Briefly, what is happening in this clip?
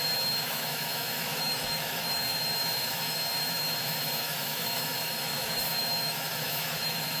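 Carpet-cleaning extractor running steadily, its vacuum pulling air and water through a floor wand worked over a wool rug.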